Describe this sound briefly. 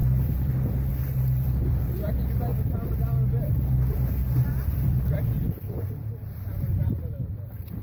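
Outboard motor of an inflatable boat running at a steady low speed, with wind buffeting the microphone and water noise.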